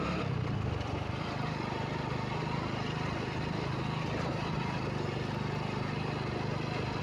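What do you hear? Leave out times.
Motorcycle engine running as the bike rides along a dirt road.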